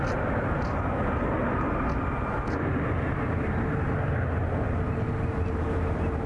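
Airbus A350 jet engines running, a steady unbroken noise with a faint held whine that drops lower about two and a half seconds in.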